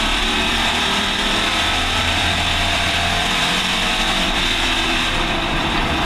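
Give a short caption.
Hobby stock race car's engine at race pace, heard from inside the cabin.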